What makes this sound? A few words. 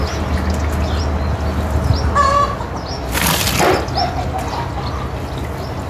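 ladling wax slurry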